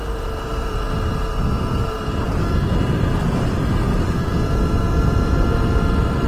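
2023 Surron X electric dirt bike under way, its electric motor giving a steady whine that holds its pitch apart from a brief dip about two seconds in. Under the whine is heavy wind and road rumble from riding over a rough gravel road.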